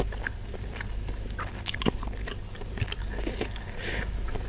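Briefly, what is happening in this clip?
Soft close-miked chewing of spicy beef and rice eaten by hand: small wet mouth clicks and lip smacks.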